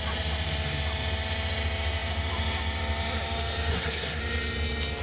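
Radio-controlled scale model UH-1B Huey helicopter in flight: the steady whine of its engine over a low, fluttering rotor beat.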